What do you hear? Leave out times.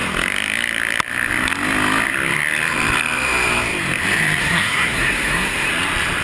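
Dirt bike engine heard up close on the bike, its pitch repeatedly climbing and dropping as the rider accelerates and backs off through the turns.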